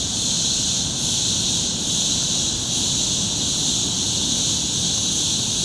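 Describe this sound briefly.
Night insects trilling high and steady over a low wash of surf.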